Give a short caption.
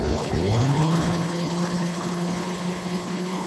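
Echo CS-400 two-stroke chainsaw just started on regular 89-octane gas mixed with two-stroke oil. It gives a couple of quick revs and settles to a lower running speed.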